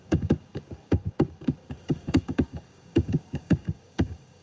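Computer keyboard being typed on: a quick, irregular run of sharp key clicks that stops about four seconds in.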